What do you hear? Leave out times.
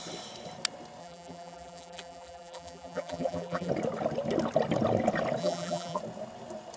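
A scuba diver breathing through a regulator underwater.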